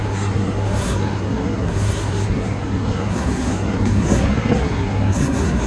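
Steady low hum, like room machinery or ventilation, with short scratchy strokes of a felt-tip marker writing letters on a textured painted wall.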